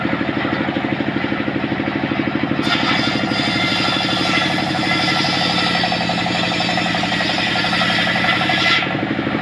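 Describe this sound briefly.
Large engine-driven circular saw ripping a thick trembesi (rain tree) plank lengthwise, with the drive engine running steadily underneath.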